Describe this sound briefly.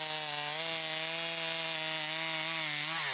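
Two-stroke Stihl chainsaw cutting a log lengthwise, throwing coarse chips.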